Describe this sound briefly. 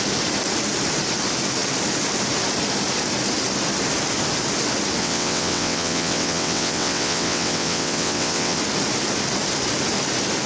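Heavy rain pouring steadily on a paved car park and parked cars: an even, unbroken hiss of falling drops.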